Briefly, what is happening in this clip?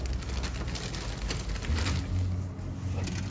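Grey injection-moulded plastic model kit parts and sprues being handled and set down: a run of light clicks and clatter.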